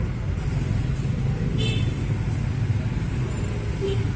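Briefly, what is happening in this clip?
Steady rumble of city street traffic, cars and motorbikes running on the road alongside.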